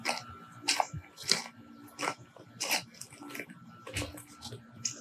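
Footsteps crunching on a gravel yard, irregular steps about every half second to a second, over a faint steady hum.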